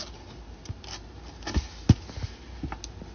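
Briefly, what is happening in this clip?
Tissue paper and a cardboard gift box being handled: rustling and crinkling with a few sharp taps.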